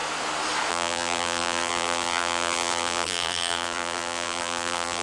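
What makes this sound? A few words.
barbell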